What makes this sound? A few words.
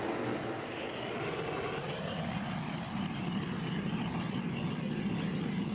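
propane torch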